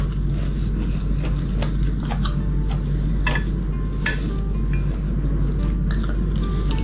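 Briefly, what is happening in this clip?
Chewing at a meal while a metal spoon scrapes and clinks against a ceramic bowl.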